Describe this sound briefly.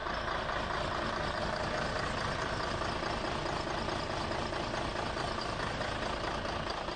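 Mercedes-Benz SK 3234 truck's V6 diesel engine idling steadily, its loudness rising and falling.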